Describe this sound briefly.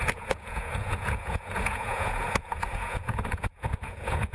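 Steady rush of wind and water on a camera mounted on a kiteboard as it skims fast over choppy sea, with frequent knocks and slaps of chop and spray hitting the board.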